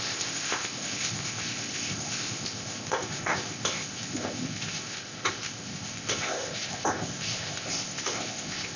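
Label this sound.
frying onions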